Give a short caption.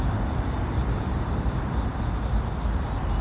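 A steady chorus of singing insects, a continuous high pulsing trill, over a low rumble.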